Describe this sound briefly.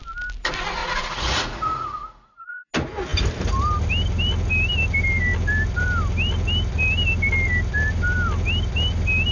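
Whistling over a steady low rumble like a running engine. Two wavering notes rise at their ends.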